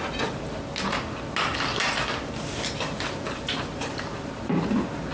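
Metal chopsticks and spoons clinking against ceramic bowls and plates during a meal: a handful of short, sharp clinks, the loudest two close together a little over a second in.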